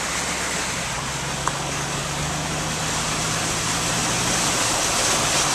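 Car driving, heard from inside the car: a low, steady engine hum under a constant rush of tyre and road noise. About two-thirds through it grows a little louder and hissier as the tyres run through shallow floodwater on the road.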